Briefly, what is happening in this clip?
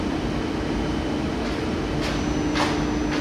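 Doosan Puma 2600 CNC lathe running with a steady machine hum and a constant low tone.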